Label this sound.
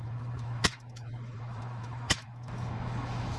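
rifle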